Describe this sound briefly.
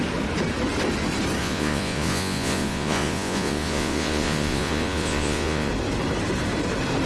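Freight cars of a CSX mixed train (autoracks, tank cars and lumber-loaded flatcars) rolling steadily past on the climb, with a continuous rumble of steel wheels on rail and clickety-clack over the joints.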